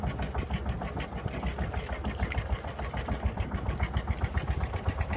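Sabb 10hp single-cylinder marine diesel running with a steady, rapid knocking beat. It is the engine's first run after three years sitting unused at the dock.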